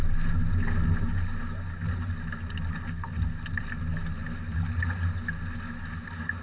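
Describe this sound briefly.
Water rushing and splashing along the hull of a sailing trimaran, heard close to the water, with wind on the microphone.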